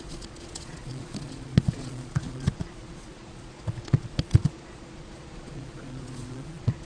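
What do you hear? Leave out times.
Computer keyboard typing: irregular key clicks in short runs with pauses between them.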